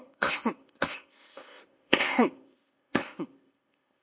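A man coughing in a fit of five sharp coughs, spaced unevenly over about three seconds.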